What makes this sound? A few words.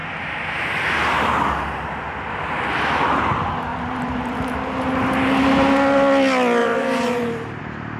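car traffic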